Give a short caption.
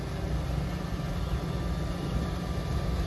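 Truck engine running steadily, a low even rumble with a steady hum.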